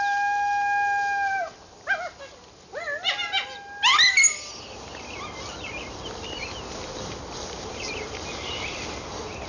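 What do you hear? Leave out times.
An animal call.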